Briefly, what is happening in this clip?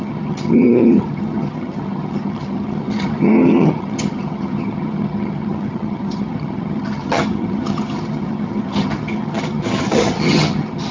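Mouth sounds of a man eating pizza.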